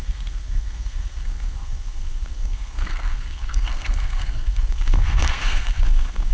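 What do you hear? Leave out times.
Water sloshing around a swimming border collie, heard through a GoPro strapped to its back, over a steady low rumble.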